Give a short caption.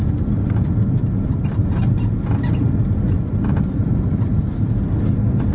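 Cabin noise inside an Airbus A340-300 on final approach: a steady low rumble of its four CFM56 engines and the airflow over the extended flaps, with now and then a faint rattle.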